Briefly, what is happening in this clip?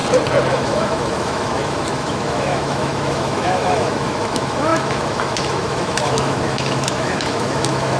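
Distant chatter of a group of softball players.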